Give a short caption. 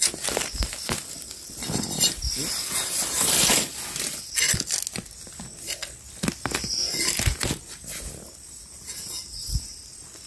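Irregular rustling and crackling of leaf litter and grass as wild mushrooms are pulled up and handled on the forest floor, with a few sharp clicks among it.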